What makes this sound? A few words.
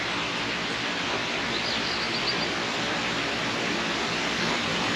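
water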